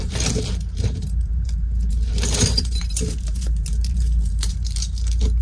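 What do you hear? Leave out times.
Metal costume jewelry clinking and jingling as hands sort through a tangled pile, pulling out large metal hoop earrings caught up with chains.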